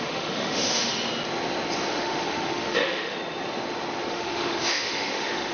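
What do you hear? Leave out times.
PVC pipe extrusion line running: steady dense machine noise.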